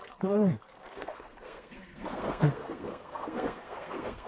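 Water splashing as a large snakehead thrashes on the line in shallow water, with noisier splashing in the second half. A man gives three short, strained shouts while fighting it, the first and last loud.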